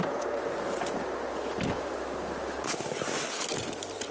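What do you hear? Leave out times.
Footsteps crunching in snow and handling noises, a string of separate sharp knocks and clicks.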